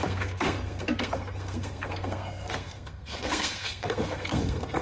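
Scattered clicks and knocks of hand tools and metal parts being handled while the bolts at the back of a Briggs & Stratton lawn tractor engine's shroud are undone, over a steady low hum.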